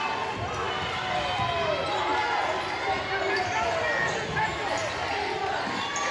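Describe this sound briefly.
Basketball game play: a ball bouncing on the court again and again, under the voices of players and crowd.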